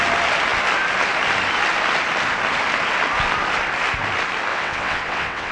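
Auditorium audience applauding, the clapping dying down gradually near the end.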